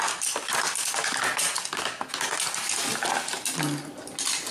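Crochet hooks with plastic handles and aluminium shafts being pulled out of a clear plastic storage tray and gathered together by hand: a rapid clatter of small plastic and metal clicks. It eases off briefly a little before the end.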